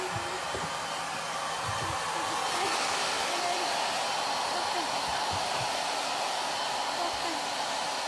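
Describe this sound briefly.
Handheld hair dryer blowing steadily while drying a dog's coat.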